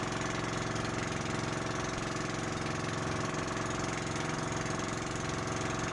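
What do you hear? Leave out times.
Outrigger boat's engine running steadily at an even speed, heard from on board.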